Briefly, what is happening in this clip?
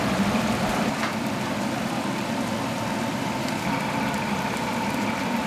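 Hot oil sizzling and bubbling steadily as battered skewers deep-fry in a large pan, over a faint steady hum.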